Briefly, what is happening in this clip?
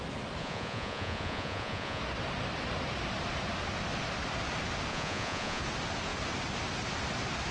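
Steady rushing of a waterfall cascading down a rocky mountain stream, an even, dense noise.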